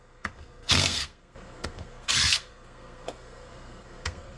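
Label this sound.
cordless drill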